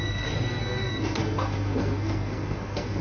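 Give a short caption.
Scattered light clicks and taps of plastic as a tool pries at the rear cover of an HP LaserJet Pro M226dn printer, over a steady low hum.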